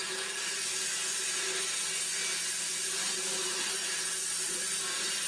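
Steady hissing and running noise of a steam locomotive working a slow-moving train, with steam escaping low down by the engine.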